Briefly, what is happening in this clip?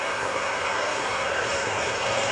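Boeing 777-200ER's twin GE90 jet engines running at low thrust, a steady noise.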